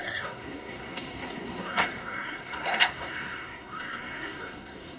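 Rainbow lorikeets chattering and screeching, with two loud shrieks about two and three seconds in.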